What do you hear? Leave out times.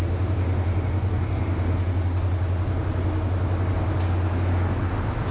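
Truck driving, heard from the outside with steady road and wind noise.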